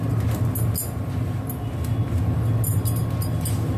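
Slices of white bread being laid and shifted on an oiled flat iron griddle, with a few light ticks and crackles over a steady low rumble.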